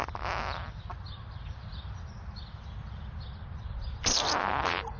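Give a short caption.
Four farts.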